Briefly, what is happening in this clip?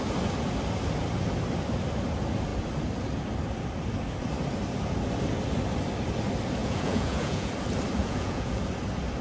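Sea waves breaking and washing over shoreline rocks: a continuous rush of surf that swells and eases as each wave comes in.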